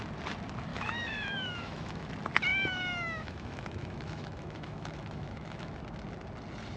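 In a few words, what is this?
cat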